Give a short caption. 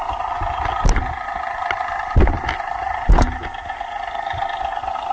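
Underwater sound picked up through a camera housing: a steady droning hum with several overtones.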